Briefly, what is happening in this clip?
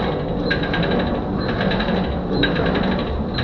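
Kayak ergometer worked with steady paddle strokes.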